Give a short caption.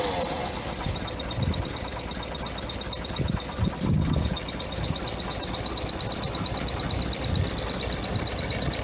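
1986 Chevrolet 5.7-litre (350 small-block) V8, taken out of its truck, being cranked over in several tries.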